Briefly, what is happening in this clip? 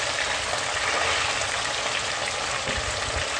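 Seasoned pieces of capitaine fish sizzling steadily in hot oil in a nonstick wok as more pieces are laid in with a slotted spatula.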